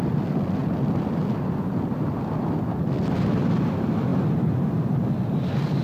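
Wind buffeting the phone's microphone: a loud, steady low rumble.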